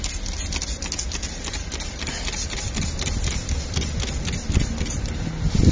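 Trigger spray bottle squirting cleaner onto an engine cylinder head, a run of short hissing sprays with light clicks over a steady low rumble.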